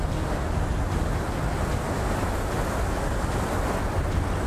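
Steady wind rumbling on the microphone, over the wash of surf breaking on the beach.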